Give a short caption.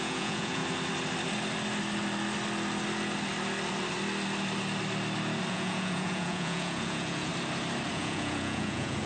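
1971 Yamaha CS200 two-stroke twin engine running steadily at idle.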